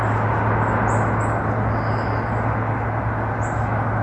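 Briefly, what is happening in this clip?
Outdoor background of a steady hiss with a low hum under it, and scattered short, faint high chirps of small birds throughout.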